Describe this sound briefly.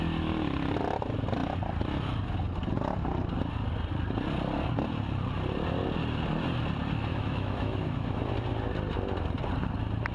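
KTM 450 XC quad's single-cylinder four-stroke engine running under throttle, with the chassis clattering and rattling over rough ground.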